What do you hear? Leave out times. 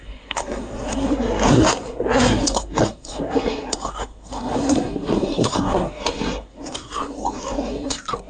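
Freezer frost being crunched and chewed, with dense irregular crunches and sharp crackles, along with a metal spoon scooping and scraping into the packed frost.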